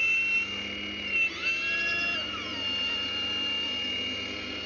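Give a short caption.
Radio-controlled Hitachi Zaxis 870 LCH model excavator's electric drive whining steadily as the upper body swings and the bucket lifts.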